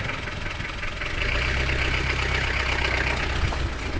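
Engine of a 1989 Mahindra MM540 jeep running steadily, with a couple of thuds near the end.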